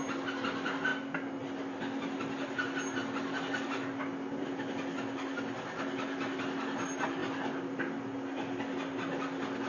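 A steady low hum runs throughout, with faint rubbing and small clicks of hands fitting parts of an eye wash and shower floor drain.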